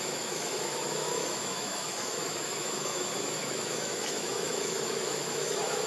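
Insects droning steadily with a thin high-pitched note, over a lower hum that swells a little about four and a half seconds in.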